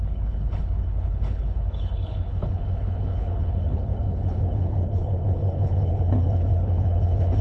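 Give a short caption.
Diesel locomotive passing close by at low speed. Its engine gives a steady low drone that grows a little louder as the locomotive draws alongside, with a few faint clicks over it.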